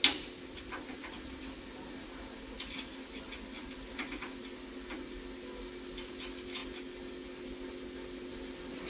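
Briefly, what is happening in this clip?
Metal parts and hand tools clinking and clicking against the steady hum of a car repair shop.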